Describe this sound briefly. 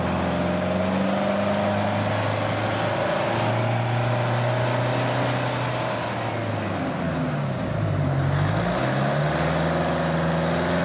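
Michigan Clark 175-A wheel loader's diesel engine running.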